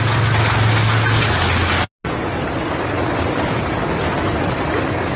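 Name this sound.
rain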